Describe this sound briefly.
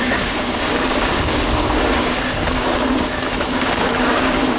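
Mountain bike rolling along a dirt singletrack: tyres on packed dirt and the bike rattling over the bumps, under heavy wind rumble on the microphone. A faint steady hum runs beneath, with a few light clicks.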